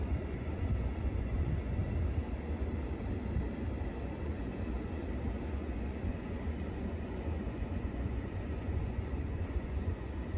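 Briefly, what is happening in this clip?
Freight train passing close by.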